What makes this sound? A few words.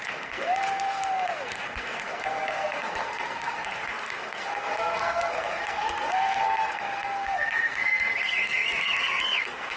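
audience applause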